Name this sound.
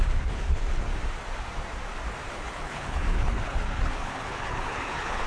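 wind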